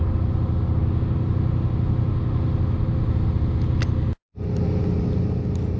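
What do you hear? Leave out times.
An engine running steadily at idle with a low, even hum.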